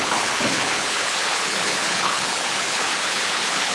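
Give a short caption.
Steady rushing hiss of falling water from a stone garden cascade.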